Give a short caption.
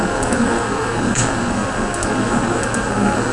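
Computer keyboard and mouse clicks: scattered light ticks with a few sharper clicks, over a steady background hum and hiss.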